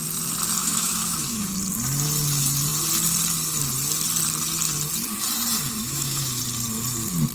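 Small motor of a mini makeup brush washing machine whirring as it spins a makeup brush in soapy water, with a steady swishing of the water over a low hum that wavers and dips in pitch several times. Near the end the swishing drops away sharply.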